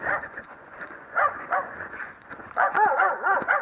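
A dog barking in short, quick barks: one near the start, two about one and a half seconds in, then a rapid run of about six barks from just before three seconds.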